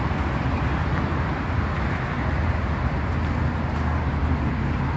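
Steady outdoor background noise: a constant low rumble under a soft hiss, with no distinct events.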